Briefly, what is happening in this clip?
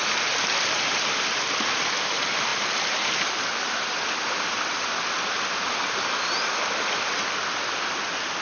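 Steady rush of flowing water, like a stream, with no change in strength.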